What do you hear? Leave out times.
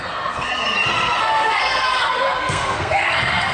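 Crowd noise of a volleyball match in a large gymnasium: players and spectators shouting and calling over each other, with the thumps of the ball being played.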